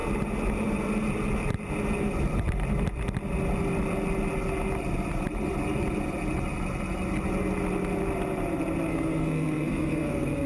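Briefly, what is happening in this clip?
Wind rushing over the camera microphone and the rolling noise of a Cube electric mountain bike descending a paved mountain road at speed. A hum slowly rises and falls in pitch, and there are a few brief knocks.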